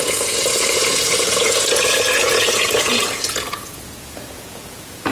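Chicken broth poured in a steady stream from a plastic container onto rice in a rice cooker pot, splashing and gurgling as the pot fills. The pour stops about four seconds in, and a short knock follows near the end.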